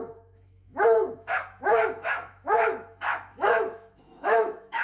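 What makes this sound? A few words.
dog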